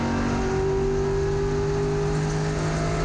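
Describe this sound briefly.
Race car engine heard from inside the cockpit, pulling hard with its pitch climbing through each gear.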